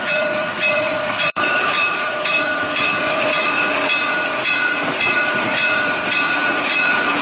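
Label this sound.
locomotive bell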